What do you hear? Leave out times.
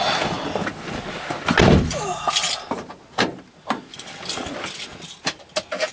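A person getting into a car: keys jangling and a run of clicks, rustles and knocks.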